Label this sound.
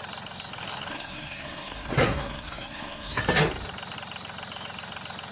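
toy tractor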